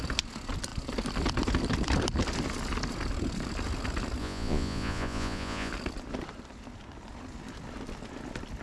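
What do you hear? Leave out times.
Mountain bike being ridden along a dirt trail: wind rushing over the camera microphone, tyres on the ground, and frequent clicks and rattles from the bike over bumps.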